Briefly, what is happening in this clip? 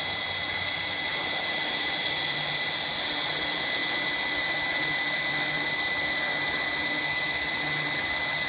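Blade 500 3D electric RC helicopter spooling up on the ground.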